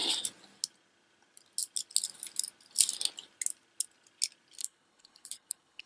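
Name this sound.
beads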